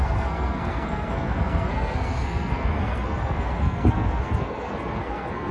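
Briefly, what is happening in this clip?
Steady low rumble of road traffic mixed with wind buffeting the microphone.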